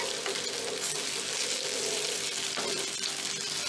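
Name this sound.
frying food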